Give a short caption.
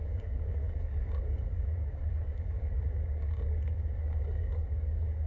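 Steady, loud, deep rumble of wind and road noise on the microphone of a moving bicycle, with scattered short clicks and rattles from the bike.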